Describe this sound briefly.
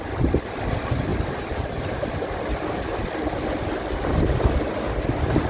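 Rough sea rushing and churning along a small trimaran's hulls and through its foaming wake, swelling and easing with the waves, with some wind noise.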